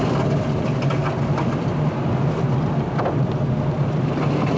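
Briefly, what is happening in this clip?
A car driving on a wet, slushy road, heard from inside the cabin.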